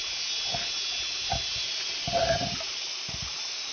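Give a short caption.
Steady high-pitched hiss.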